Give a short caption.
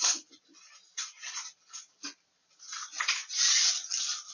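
Plastic toy packaging being torn open and crinkled by hand.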